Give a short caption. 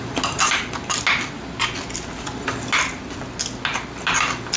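Wooden chopsticks and a metal spoon tapping and clinking against ceramic bowls and dishes during a meal.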